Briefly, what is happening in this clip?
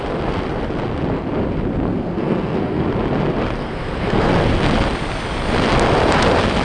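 Wind buffeting the microphone of a camera carried aloft on a windy day: a loud, rumbling rush that swells and eases in irregular gusts.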